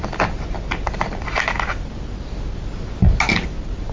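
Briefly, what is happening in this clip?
Light plastic clicks and rattles as a toy truck's plastic wheel is twisted and worked loose by hand.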